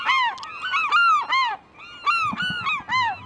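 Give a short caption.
Many gulls calling at once.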